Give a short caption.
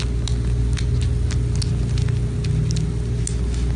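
Two-week-old kitten eating wet cat food for the first time: irregular small wet clicks and smacks of its mouth working in the food, over a steady low hum.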